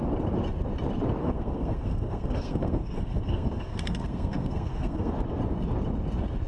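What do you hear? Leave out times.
Steady wind rushing over the microphone of a GoPro on a moving bicycle, mixed with tyre and road noise.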